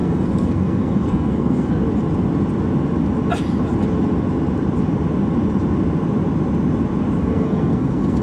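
Steady low rumble of a Boeing 737-800's CFM56 engines at ground idle, heard inside the cabin from a window seat over the wing.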